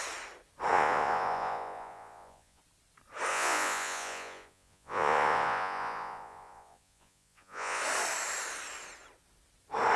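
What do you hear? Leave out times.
A man breathing slowly and deeply.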